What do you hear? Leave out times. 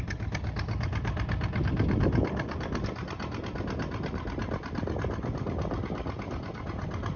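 Kubota ZT 155 DI single-cylinder diesel engine of a two-wheel walking tractor running steadily as it drives along, with a rapid, even beat of firing pulses.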